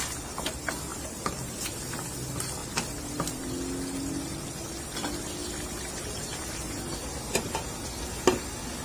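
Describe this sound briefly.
Pork ribs simmering in sauce in a wok: steady bubbling with scattered pops and taps as a spatula stirs them.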